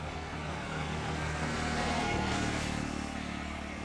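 Motor vehicle noise: a steady engine hum, swelling to its loudest around the middle and easing off again, as of a vehicle passing close by.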